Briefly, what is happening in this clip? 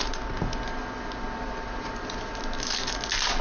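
Foil trading-card pack wrappers (2017 Donruss baseball packs) torn open and crinkled by hand, in a few short bursts of tearing with quieter rustling between.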